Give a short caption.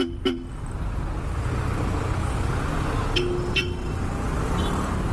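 Bosch Europa twin-tone horn on a Yamaha XMAX scooter giving short beeps.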